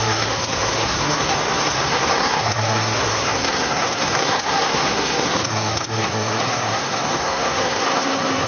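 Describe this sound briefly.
Miniature ride-on railway train running along its track, heard from on board: a steady rattling running noise with occasional sharp clicks.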